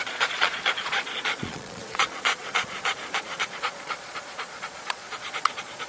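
German Shepherd dog panting in a quick, even rhythm of several pants a second.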